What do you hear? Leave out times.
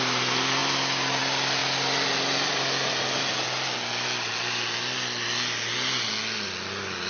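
Turbodiesel International Harvester engine of the IHC 1046 pulling tractor 'Red Obsession', under heavy load pulling a sled. It gives a fast, pulsing rumble.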